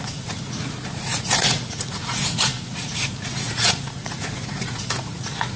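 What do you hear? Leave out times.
Sheets of folded origami paper rustling and crinkling as they are handled, pressed and twisted.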